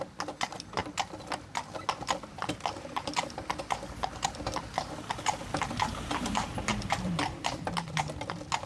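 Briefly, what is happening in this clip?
Welsh cob's hooves clip-clopping on a tarmac road in a steady, even rhythm as it pulls a carriage.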